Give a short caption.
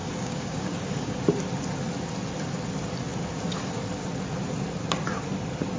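Ground-meat tomato spaghetti sauce simmering and sizzling in a frying pan as a wooden spoon stirs it, with a couple of sharp knocks of the spoon against the pan.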